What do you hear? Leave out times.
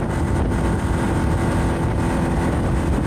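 The outboard motor on a Robalo R160 boat running steadily at planing speed, with the rush of water and wind over the boat.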